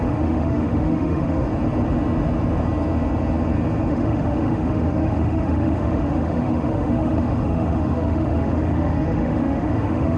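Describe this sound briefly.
Inside the cabin of a Boeing 737-800 climbing after takeoff: its CFM56-7B turbofan engines running steadily, a constant dense rumble with a low, even hum.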